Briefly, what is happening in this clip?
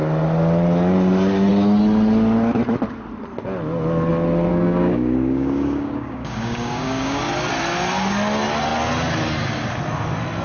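Several cars accelerating hard away one after another. Each engine revs up through the gears, its pitch climbing and dropping back at every upshift.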